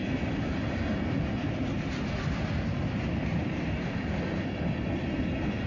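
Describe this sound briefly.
Freight train of covered hopper cars rolling past at close range.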